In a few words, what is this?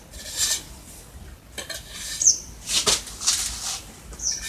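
trowel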